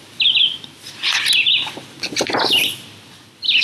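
Wild birds chirping: short calls that rise and fall in pitch, several times over. A few short rustles and clicks of paper come as book pages are turned by hand.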